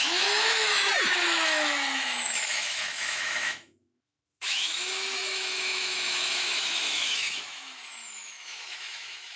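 Handheld angle grinder cutting through a steel car coil spring: it starts suddenly with a high whine whose pitch sags steadily as the disc bites. It stops about four seconds in, starts again for a few seconds of cutting, then winds down with a falling whine as the trigger is released.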